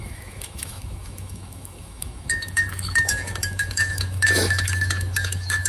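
Metal spoon stirring coffee in a mug, clinking quickly and repeatedly against the side. Each clink leaves a short ring at the same pitch, starting a little over one and a half seconds in.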